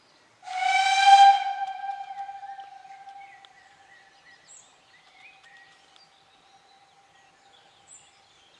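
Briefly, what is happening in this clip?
Steam locomotive whistle on a narrow-gauge railway.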